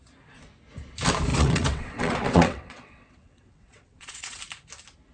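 Crinkly rustling of a small flower-food sachet being handled, then a quick run of sharp clicks as scissors snip at it to cut its top off.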